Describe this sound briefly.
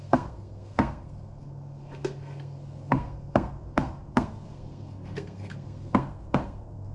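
Stirring stick tapping and knocking against the inside of a cup as acrylic paint is mixed.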